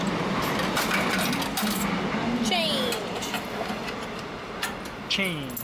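Coins dropping out of a drinks vending machine's change return, a series of sharp metallic clinks as the coin-return lever is pressed, over a steady low background hum.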